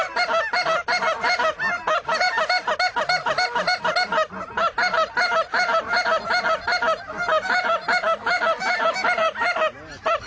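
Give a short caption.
A flock of geese honking without pause, many calls overlapping, with a few brief breaks.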